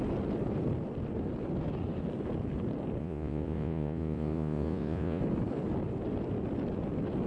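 Distant Boeing 787-8 Dreamliner's jet engines at takeoff thrust, a steady low rumble as the airliner rolls down the runway and lifts off, with wind buffeting the microphone.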